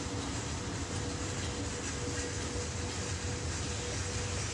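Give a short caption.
Train running on the station tracks.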